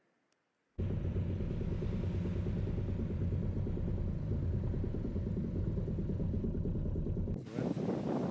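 Small outboard boat motor running steadily, starting abruptly about a second in. Near the end it cuts to a different, brighter sound.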